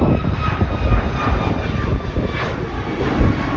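Airliner engines running, with a whine that falls slightly in pitch over a deep, steady rumble.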